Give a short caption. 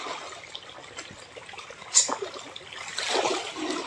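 A dense school of pangasius (striped catfish) thrashing and splashing at the surface of a pond: a continuous, uneven churn of water with sharp slaps now and then.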